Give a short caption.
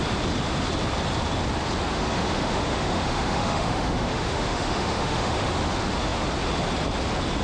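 Rally car at speed on a loose gravel stage, heard from its onboard camera: a steady, loud wash of engine, tyres on gravel and wind noise on the microphone.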